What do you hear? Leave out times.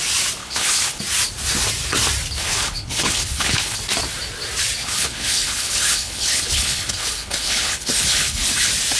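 Hands rubbing and smoothing damp sand and mud on an earthen wall: scratchy rubbing with irregular light clicks and knocks.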